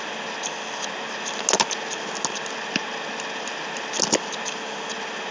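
Computer mouse clicks against near silence: a quick burst of three clicks about one and a half seconds in, two faint single clicks after it, and a double click about four seconds in.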